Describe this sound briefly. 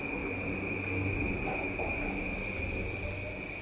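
Train pulling out of the station after its doors close: rumbling running noise with a steady high-pitched whine.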